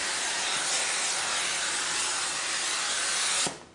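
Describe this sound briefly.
Handheld steam cleaner jetting steam through its microfibre-covered hand tool with a steady hiss, after a few clicks.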